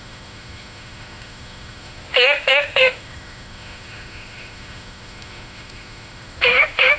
Green House Hostel, Puli Township - Ecological pool
Ecological pool, Frog chirping
Nantou County, Taiwan, 2 September 2015